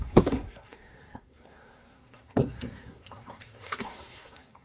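Two sharp knocks on a fibreglass boat, about half a second in and again about two and a half seconds in, as a fish is handled and released over the side. Smaller clicks and a low wash of water against the hull run between them.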